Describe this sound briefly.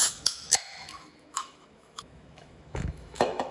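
Mini Coca-Cola aluminium can being opened.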